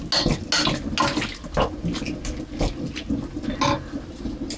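Wooden spoon stirring a wet mushroom and tofu stroganoff in a frying pan, with a handful of sharp knocks and scrapes of the spoon against the pan.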